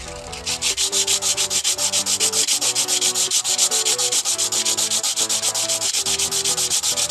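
The cut end of a short bamboo tube being rubbed back and forth on sandpaper by hand, sanding it smooth, in fast, even strokes that start about half a second in.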